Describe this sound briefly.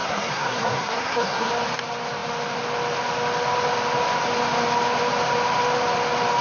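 Claas Jaguar 950 self-propelled forage harvester chopping maize, running with a steady high whine over a loud rush of machinery, the John Deere tractor and silage trailer running alongside. It grows louder as the machines come closer.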